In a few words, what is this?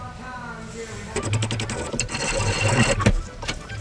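hand file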